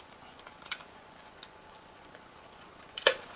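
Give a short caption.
Plastic clicks and taps from a Viola series 4-gang touch switch panel being fitted onto its wall mount.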